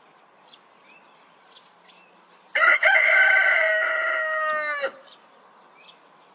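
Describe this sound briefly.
Rooster crowing: the tail of one crow in the first moment.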